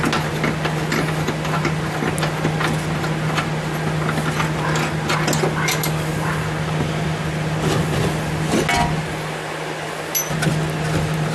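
Small clicks and metal clinks as engine mount bracket bolts are taken out and handled by hand, with one sharper clink about eight and a half seconds in. A steady low hum runs underneath.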